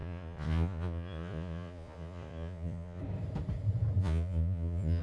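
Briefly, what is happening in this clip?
Inside a moving diesel passenger train: the steady rumble of wheels and running gear, with sharp clicks as the wheels cross rail joints and points. The rumble swells louder a few times.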